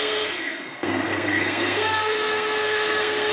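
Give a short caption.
Plunge-cut track saw running along its guide rail, its blade cutting a series of shallow grooves across the top of a glued-up wooden block: a steady motor whine.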